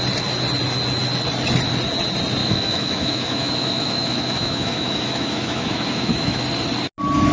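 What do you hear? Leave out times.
Steady workshop machinery noise.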